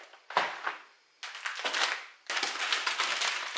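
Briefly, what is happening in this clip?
Plastic-wrapped food packages and cardboard boxes being handled and set down on a wooden table.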